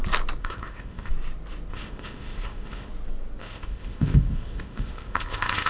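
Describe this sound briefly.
Foil wrapper of a Topps Allen & Ginter baseball card pack being torn open and crinkled.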